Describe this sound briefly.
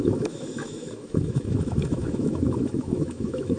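Scuba diver breathing through a regulator, heard underwater.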